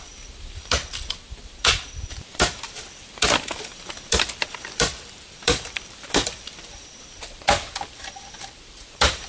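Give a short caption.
A machete chopping a standing bamboo stalk.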